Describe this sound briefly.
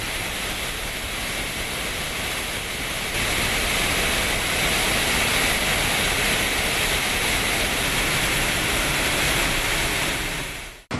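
Large volumes of water discharging from dam spillways and outlets: a steady, dense rushing noise.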